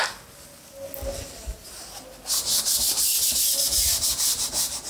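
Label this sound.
blackboard erasing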